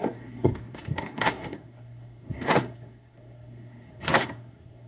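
Paracord pull cable being worked through its pad eyes to trip the Motorguide Xi3 bow mount's pedal release: a run of short scrapes and knocks, about six of them, irregularly spaced.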